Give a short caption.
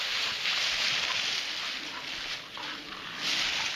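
Dry autumn leaves crunching and rustling loudly as a Rottweiler mix and a speckled dog wrestle in a leaf pile.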